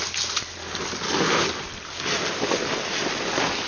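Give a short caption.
Dry leaf litter and brush rustling and crunching in irregular bursts, as animals and feet move through a creek bed.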